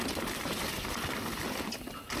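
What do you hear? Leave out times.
Mountain bike ridden along a dirt singletrack: tyres rolling over the dirt, with a constant stream of quick knocks and rattles from the bike over bumps and roots.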